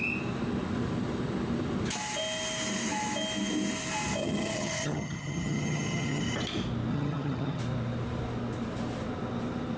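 Door closing on a JR Kyushu 787-series train: a repeating two-note door chime plays about three times over a loud air hiss and ends in a knock as the door shuts. A second hiss follows and stops with a click, and then a steady low hum is left.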